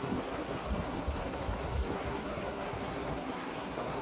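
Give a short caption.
River water rushing over limestone ledges and small falls.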